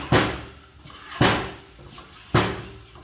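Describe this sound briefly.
Floor-standing track pump being worked by hand to inflate a child's bike tyre.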